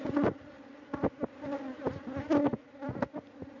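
Honeybees buzzing around an open hive: a steady hum of many bees that swells at moments, with a few sharp clicks.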